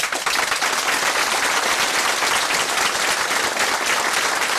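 A crowd applauding loudly: many hands clapping in a dense, steady round that breaks out all at once.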